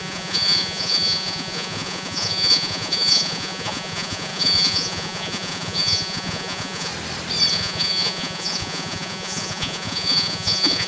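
A bird calling repeatedly in short, high notes, mostly in pairs, every second or two, over faint outdoor background noise.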